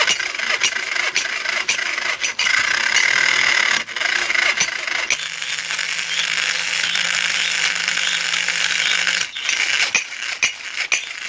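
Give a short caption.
Battery-operated tin clapping-monkey toy mechanism running: a small electric motor and gear train whirring steadily, with sharp metallic clicks and rattles from the arm linkages at irregular intervals.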